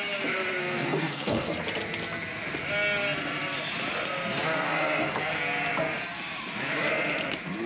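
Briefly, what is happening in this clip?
A mob of ewes and lambs bleating, many calls overlapping without a break.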